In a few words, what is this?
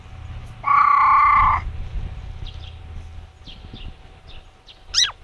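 animal call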